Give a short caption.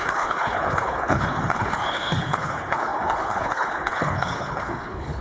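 Volleyball rally in a sports hall: repeated sharp knocks of the ball being hit and players' feet on the court.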